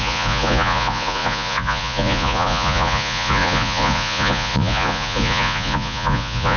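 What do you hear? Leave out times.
Mud crab frying in margarine and garlic in a hot pan: a steady, loud sizzle.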